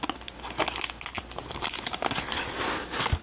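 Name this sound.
foil wrapper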